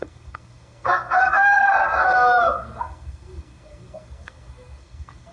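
A rooster crowing once: a loud call of about two seconds starting a little over half a second in, falling in pitch at its end.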